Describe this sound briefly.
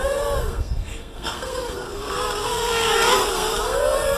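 Home-built quadcopter's motors and propellers buzzing overhead, the pitch rising and falling in three swells as the throttle changes.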